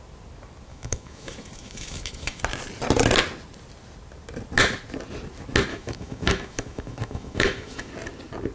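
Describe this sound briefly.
A small file scratching the metal rails of a model railway point to roughen them for soldering.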